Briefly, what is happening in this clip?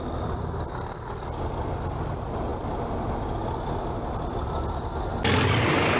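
Diesel locomotive engines idling with a steady low throb.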